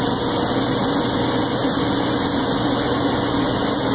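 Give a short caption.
A steady mechanical drone with a low hum and a few faint steady tones, unchanging throughout: a motor or machine running.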